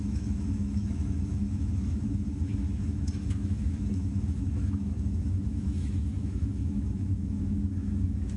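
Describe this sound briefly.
Steady, loud low rumbling drone, part of the recorded sound score played through the theatre's speakers for a dance piece, with a few faint ticks now and then.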